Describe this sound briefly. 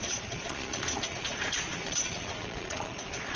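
Automatic syrup bottle washing, filling and sealing machine running: a constant mechanical clatter of clicks and clacks.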